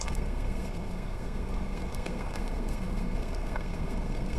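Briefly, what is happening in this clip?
Gym chalk reform blocks being crushed by hand.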